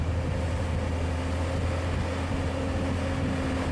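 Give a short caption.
A heavily loaded Hino dump truck's diesel engine labouring up a steep grade, its steady note creeping upward in pitch and growing louder as it approaches.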